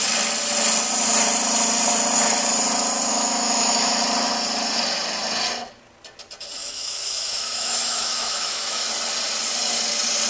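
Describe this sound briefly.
Gouge cutting a spinning mesquite goblet blank on a wood lathe: a steady rasping hiss as shavings come off.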